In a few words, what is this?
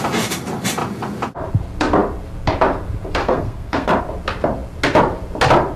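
footsteps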